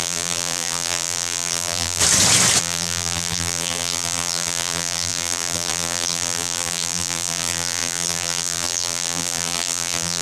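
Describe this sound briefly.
Steady rain falling, with many separate drops ticking and a few louder single drops.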